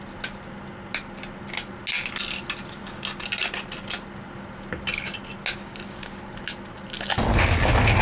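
Printed plastic tree supports being snapped and pulled off a 3D-printed mouse shell by hand: a string of small irregular snaps and clicks, the sharpest about two seconds in. About seven seconds in comes a longer rustling handling noise lasting about a second.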